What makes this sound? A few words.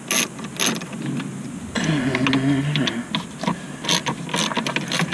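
ratchet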